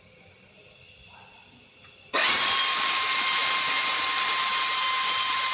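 Handheld power tool starts up about two seconds in and runs steadily at one speed with a constant whine.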